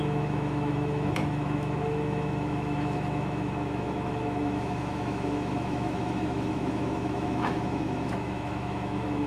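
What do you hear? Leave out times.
A few sharp metal taps of a hammer on a centre punch marking the sword's hilt.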